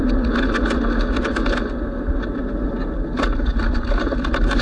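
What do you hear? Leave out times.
Wind and road noise from a moving bicycle: a steady rush and rumble on the microphone, with frequent sharp clicks and rattles from bumps in the pavement.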